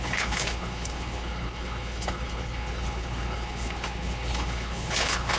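Cloth rag rubbing and wiping over the housing of a Flotec sump pump, a few short scrubbing and handling sounds near the start and again near the end, over a steady low hum.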